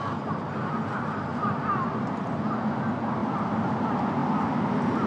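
A roosting flock of crows cawing in a dense, overlapping chorus, stirred up by a laser shone into their tree, over a steady rumble of city traffic.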